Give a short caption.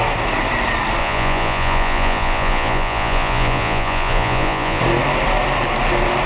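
B-Mod dirt track race car's engine heard from inside the cockpit, running steadily with its pitch rising and falling, over rattle and road noise.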